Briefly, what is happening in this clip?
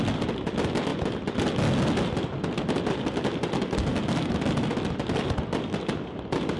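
Aerial fireworks display.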